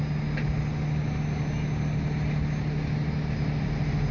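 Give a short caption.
An engine idling with a steady low hum.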